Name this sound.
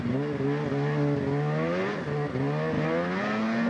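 snowmobile engine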